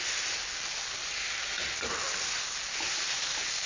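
Lamb pieces with onion and garlic sizzling steadily in a hot kadhai as a spatula stirs and browns them, with a few clicks of the spatula against the pan.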